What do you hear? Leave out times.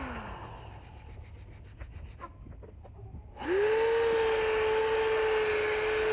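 Electric drill spinning a sanding disc against a plastic headlight lens during wet sanding, running with a steady whine.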